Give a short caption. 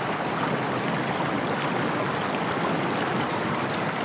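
Steady flowing, splashing water, as from a spring or a small waterfall into a pool. A few faint high chirps come through now and then.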